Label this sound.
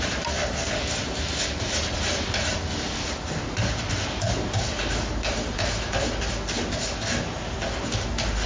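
hand tool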